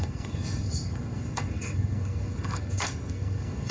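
Scissors snipping through the plastic strap that holds a diecast model car to its display base: a few sharp clicks a second or more apart, with a louder knock near the end.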